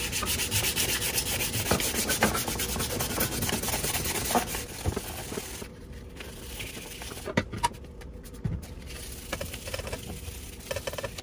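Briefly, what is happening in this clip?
Primed pressed-steel toy truck body parts being hand-sanded with sandpaper.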